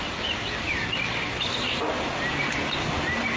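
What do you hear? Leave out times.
Outdoor ambience.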